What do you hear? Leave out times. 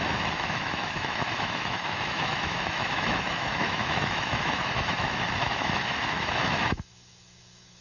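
Steady rushing hiss that slowly grows louder.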